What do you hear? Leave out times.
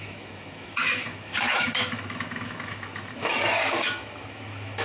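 Metal spoon scraping and clinking against a metal pan as potato and spinach are stirred, in a few short bursts.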